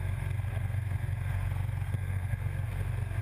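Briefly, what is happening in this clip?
Motorcycle cruising at a steady speed on the open road: a loud, even low drone of engine and road noise that holds without any change in pitch or level.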